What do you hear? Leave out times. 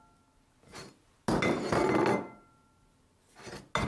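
Kitchen handling sounds.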